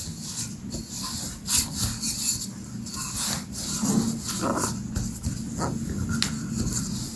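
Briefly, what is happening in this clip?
Wooden rolling pin rolling out soft yeast dough on a silicone pastry mat: quiet, irregular rubbing strokes with scattered light clicks and knocks.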